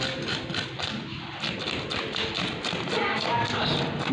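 Knife scraping scales off a whole fish on a wooden chopping block: quick repeated strokes, each a sharp scratchy click, with a short pause about one and a half seconds in.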